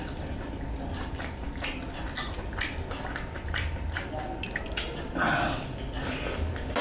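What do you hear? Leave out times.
Close-up eating sounds of a person eating biryani and meat by hand: chewing and mouth smacks.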